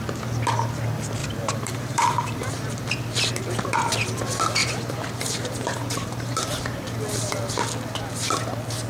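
Pickleball rally: sharp pops of paddles hitting the plastic ball, coming irregularly about once a second.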